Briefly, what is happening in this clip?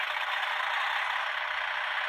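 Diesel engine sound of a DB class 245 locomotive from the sound decoder of a Piko model, running steadily and growing slightly louder. It plays through the model's small onboard loudspeaker, so it is thin and has no deep bass.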